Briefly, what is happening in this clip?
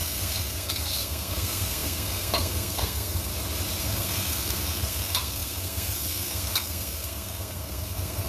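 Ground spice paste and shallots sizzling as they fry in hot oil in a wok, stirred and scraped with a metal spatula.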